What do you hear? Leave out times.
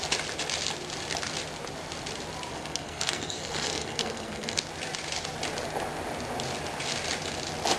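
Clear cellophane wrap crinkling in irregular spells as it is handled, gathered at the top of a gift basket and tied with ribbon.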